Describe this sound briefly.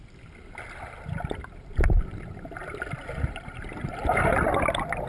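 A free-diver's head-mounted camera going under the sea surface.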